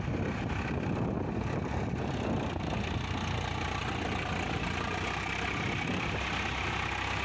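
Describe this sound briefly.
Swaraj 744 XT tractor's three-cylinder diesel engine running steadily under load as it pulls a cultivator through flooded paddy mud on cage wheels.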